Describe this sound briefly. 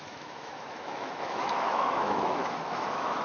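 A vehicle passing close by.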